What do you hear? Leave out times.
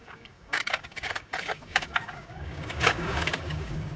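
Light clicks and taps from hands handling a wooden slingshot pistol and its screwed-on wooden grip.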